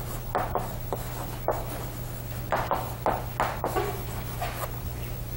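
Chalk writing on a blackboard: a run of short, faint taps and scrapes as the letters are written, about eight in the first four seconds, then it stops. A low steady hum lies underneath.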